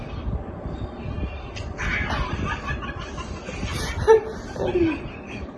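A man's breathy snickering laughter, in short bursts. About three-quarters of the way through there is a single sudden sharp smack.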